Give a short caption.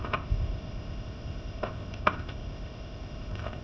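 A handful of separate sharp metal clicks and ticks from hand tools as a rivet nut (nutsert) is set into the rocker panel with a wrench-turned installation tool.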